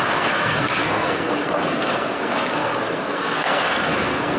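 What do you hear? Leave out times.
Ice hockey game noise in an indoor rink.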